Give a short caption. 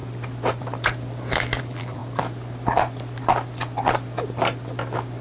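Close-up chewing and biting on boiled beef tongue, with crunching as the teeth work through the gristly cartilage at its root.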